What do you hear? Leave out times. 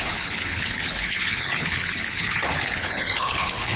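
A crushing or shredding machine runs steadily with a rushing, grinding noise, broken by scattered short cracks as material breaks apart.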